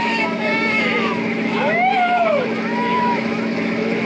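Onlookers' voices calling out and exclaiming, with one long drawn-out shout about two seconds in, over the steady hum of the ferry's idling engine.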